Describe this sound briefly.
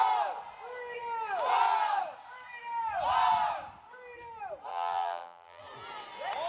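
A group of high voices chanting a cheer in unison.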